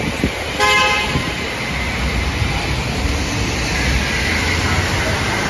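A short car horn toot about half a second in, over a steady low rumble of city traffic.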